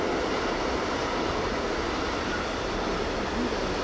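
Intermodal freight train of pocket wagons carrying lorry trailers rolling past, a steady noise of wheels on rails.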